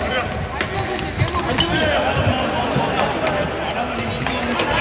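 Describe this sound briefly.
Badminton rackets striking shuttlecocks: sharp, irregular clicks from several courts at once, echoing in a large hall over a murmur of players' voices.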